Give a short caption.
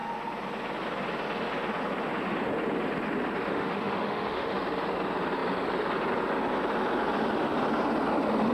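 BR Standard Class 4 2-6-4 tank steam locomotive and its coaches running through a station, wheels clattering over the rail joints.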